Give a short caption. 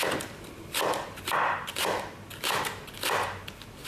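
Chef's knife chopping green onion stalks on a wooden cutting board.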